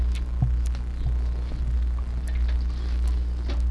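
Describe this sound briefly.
Small clicks and taps of hands handling a circuit board expansion module and its wires.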